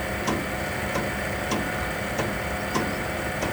Holz, Germany - disappeared - Water pumps
Despite the Google image this village no longer exists. All that remains are small mounds of yellow earth waiting to be eaten up as part of the huge Garzweiler opencast brown coal mine. Lines of water pumps dot the landscape to dry the soil and make it easier for the machines to excavate. This is the sound of 3 of them.
Jüchen, Germany